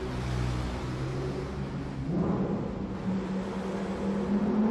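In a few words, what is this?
siren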